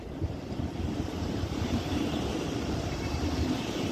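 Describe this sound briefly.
Diesel-electric passenger locomotive rumbling past.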